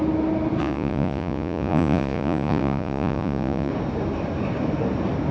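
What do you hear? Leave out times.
Bakerloo line 1972 stock tube train running through the tunnel. A steady whine rises slightly.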